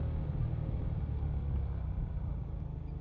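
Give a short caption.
Suzuki Smash Revo underbone motorcycle's small single-cylinder four-stroke engine running as the bike rides along a paved road, a steady deep rumble with the lowest sounds strongest.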